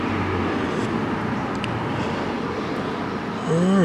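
Steady background noise with a faint low hum and a couple of faint ticks in the middle; a man's voice starts near the end.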